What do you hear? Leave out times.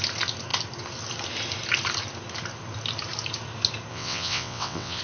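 Wet squelching and slapping of a hand kneading masala-coated raw chicken pieces in a steel bowl, over a steady low hum.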